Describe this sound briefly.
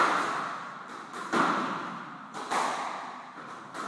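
Squash rally.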